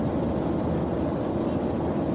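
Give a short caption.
Steady low cabin noise of a jet airliner in flight, even and unchanging.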